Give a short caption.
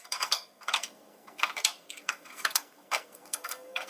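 Red Bauer angle grinder cutting into the steel seam of a car's radiator support, a steady high-pitched grinding.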